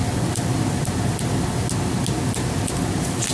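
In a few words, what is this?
paper pages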